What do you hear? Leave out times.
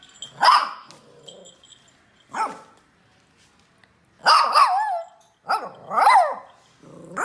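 Lhasa Apso puppy barking while playing.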